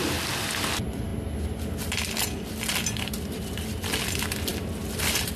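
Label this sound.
frying food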